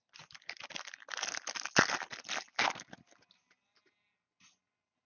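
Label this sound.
foil wrapper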